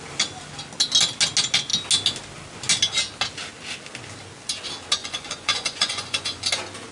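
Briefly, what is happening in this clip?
Hand tools and scrap steel pieces being handled: scattered metallic clicks and quick rattling ticks.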